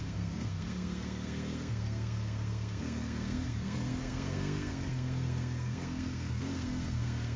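Adventure motorcycle's parallel-twin engine running under way, its revs rising and falling several times with the throttle over a steady rushing noise.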